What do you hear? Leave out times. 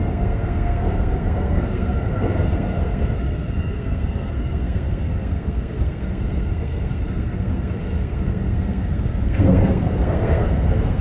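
Running sound inside a Keikyu 1500 series electric train car with Toyo IGBT-VVVF inverter control: steady rumble of wheels on rail.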